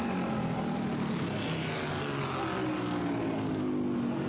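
Racing motorcycles passing at speed, their engine note falling in pitch as they go by.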